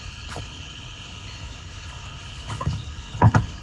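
A steady high-pitched insect drone, with a few dull knocks. The loudest is a double knock about three and a half seconds in.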